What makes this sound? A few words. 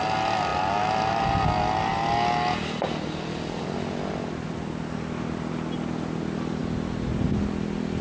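small engine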